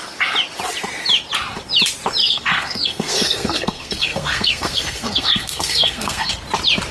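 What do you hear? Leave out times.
Domestic fowl calling.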